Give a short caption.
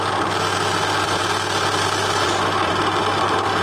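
Metal lathe running steadily with a low hum as a carbide-insert tool turns a mild steel bar, taking a millimetre off its diameter.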